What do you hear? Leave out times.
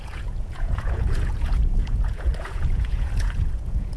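Lake water splashing from cupped hands as a man washes his face at the shoreline, in about four scoop-and-splash bouts, over a heavy low rumble of wind on the microphone.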